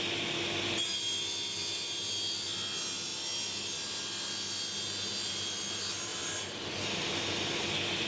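Sliding table saw cutting through an 18 mm MDF board: about half a second in, the steady sound of the saw running gives way to the high hiss of the blade in the cut. The cut lasts about six seconds, then the saw runs free again.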